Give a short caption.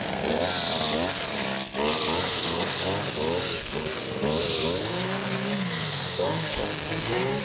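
Handheld two-stroke power tools, the kind used for cutting back trees and grass, revving up and down over and over. At times more than one machine runs at once.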